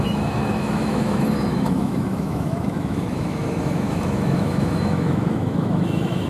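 Floodwater rushing steadily over a submerged road causeway.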